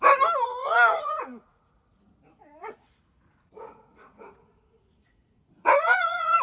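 Siberian husky vocalizing: two long calls that waver up and down in pitch, about half a second in and again near the end, with a few short, quieter calls between them.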